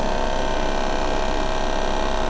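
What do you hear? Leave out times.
ATMAN ATOM-2 battery-powered aquarium air pump running at a steady hum, pushing air through an airstone in a tub of water. The pump is loud.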